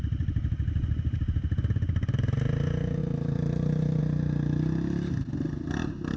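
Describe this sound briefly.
Quad bike (ATV) engine running under load as it is ridden through mud.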